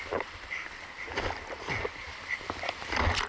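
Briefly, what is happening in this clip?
Whitewater rushing and splashing right at a camera held at the waterline while a swimmer strokes through the rapid.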